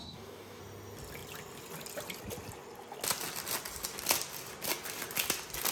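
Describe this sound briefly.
Kitchen handling sounds.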